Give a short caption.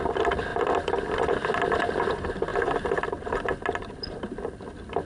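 Sailing yacht under way, heeled over.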